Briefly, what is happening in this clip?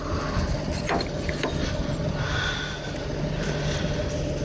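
Fendt tractor's diesel engine idling steadily.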